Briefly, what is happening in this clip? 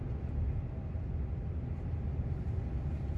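Steady low rumble of a Toyota HiAce Premio shuttle van's diesel engine and tyres on the road, heard from inside the cabin.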